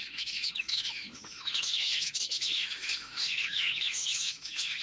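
Budgerigars chirping and squawking in a dense, unbroken chatter of many short calls.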